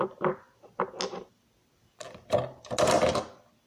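Small glass nail polish bottles knocking and clinking together as they are handled and put away, in several irregular clattering bursts.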